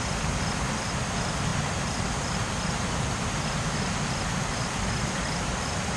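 A cricket chirping steadily, a thin high note repeating about twice a second, over a low steady rumble.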